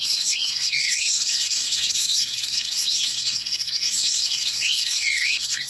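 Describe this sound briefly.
Bird-lure recording of many small wild birds calling at once in a noisy commotion: a dense, unbroken, high-pitched chatter of chirps.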